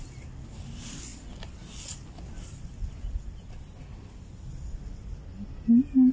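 Fingers scraping and scratching through loose, gravelly soil while digging up potatoes by hand, a faint rustle with a couple of soft scrapes. Near the end a louder low hum comes in a few short pulses.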